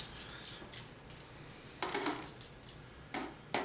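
Half-dollar coins clinking against one another as they are shuffled in the hand and set onto a stack: scattered light metallic clinks, a few close together about two seconds in and a sharper pair near the end.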